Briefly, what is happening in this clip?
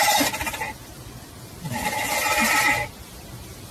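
A cat snoring in its sleep.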